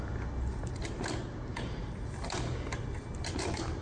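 Irregular clicks and light knocks, about six of them, over a low steady hum, as the electric gear motor and rear wheel of a home-built RC lawn mower are turned by hand.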